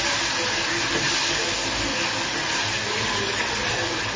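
Chopped onions and aromatics sizzling in hot oil with tomato, chilli and soy sauces, stirred with a silicone spatula in a nonstick kadai: a steady, even hiss.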